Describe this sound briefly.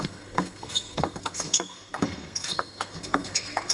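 Table tennis rally: the celluloid-type ball clicks sharply and unevenly, many times, off the paddles and the table. Short high squeaks come through between the hits, from the players' shoes on the court floor.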